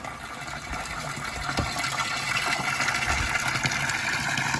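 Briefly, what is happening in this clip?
Water from a stone fountain's spout splashing into its basin.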